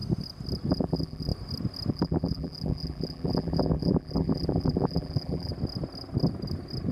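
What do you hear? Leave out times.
Sikorsky S-70i Black Hawk helicopter in flight.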